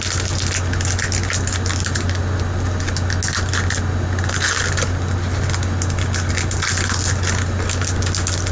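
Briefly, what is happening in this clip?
Foil wrapper of a Pokémon trading-card booster pack crinkling and rustling in irregular bursts as it is handled and opened, over a steady low electrical hum.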